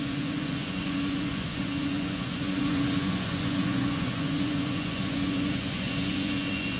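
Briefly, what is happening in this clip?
Steady hiss of an open broadcast audio line with a low hum that pulses on and off, heard between countdown calls.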